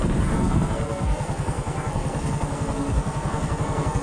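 Motorcycle engine running steadily at low speed, with a fast, even pulse.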